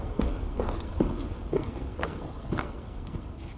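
Footsteps on a hard floor at a walking pace, about seven steps, over a low steady rumble.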